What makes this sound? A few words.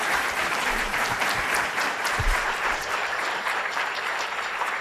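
applause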